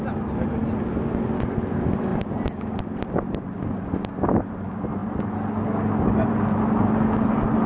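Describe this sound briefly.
Engine and road noise of a songthaew pickup taxi, heard while riding in its open rear bed.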